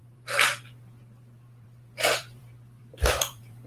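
Three short, breathy sneezes, a second or two apart.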